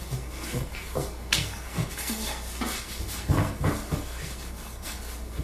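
Hands rubbing and patting aftershave onto the face and neck: a string of soft skin slaps and rubs, busiest about three seconds in.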